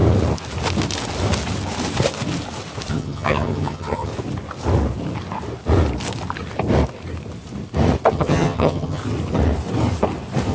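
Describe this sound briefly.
Buffalo sniffing and eating in tall grass: an uneven run of sniffs and chewing sounds.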